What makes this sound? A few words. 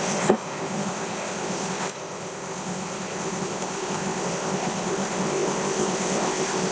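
honey bees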